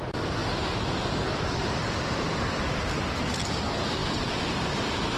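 Steady rushing noise of a river's small waterfalls and cascades, an even roar of water.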